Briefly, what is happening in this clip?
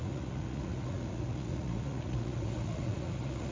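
Keihan Ishiyama Sakamoto Line tram running along its track, heard from inside the car as a steady low rumble of motors and wheels on rails.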